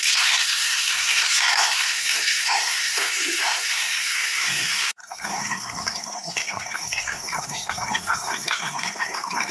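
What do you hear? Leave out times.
Snails in their shells sizzling in a hot cast-iron pan while a metal ladle stirs them, a steady hiss broken by scraping and the clatter of shells.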